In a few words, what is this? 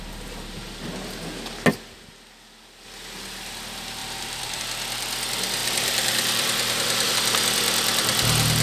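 car engine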